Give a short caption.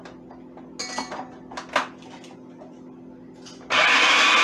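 Electric food processor chopping cooked chicken.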